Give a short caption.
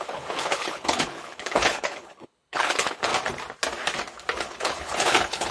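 Crinkling and crackling of packaging being handled and rummaged through, in several bursts broken by short silences.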